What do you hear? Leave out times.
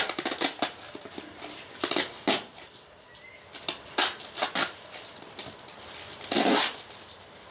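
Brown packing tape and wrapping being peeled and torn off a parcel by hand: irregular crinkling and ripping rustles, coming in quick clusters with short pauses.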